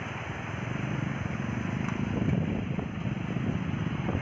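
Muddy river water rushing and churning over rocks through a breach in the riverbank, a steady loud rush, with wind buffeting the microphone.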